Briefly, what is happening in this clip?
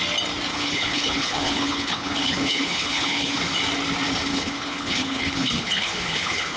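Diesel engine of a concrete pump truck running steadily at one pitch.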